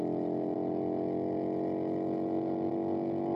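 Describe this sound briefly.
R.G. Mitchell kiddie ride running, giving a steady engine-like hum.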